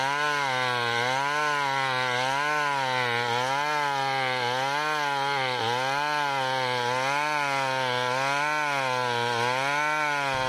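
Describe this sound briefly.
Small chainsaw running under load as it rips lengthwise through a log, cutting planks along the grain.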